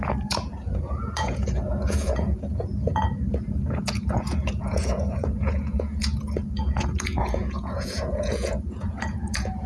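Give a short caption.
Close-miked eating of bakso noodle soup.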